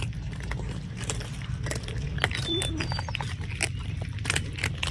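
Cats chewing dry kibble: a steady run of small, irregular crunches from several cats eating at once.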